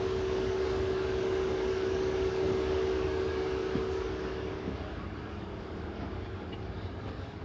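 Steady mechanical hum over a background hiss, carrying one low steady tone that weakens about four and a half seconds in.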